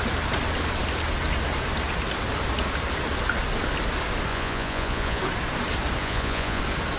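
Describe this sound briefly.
Steady rain falling.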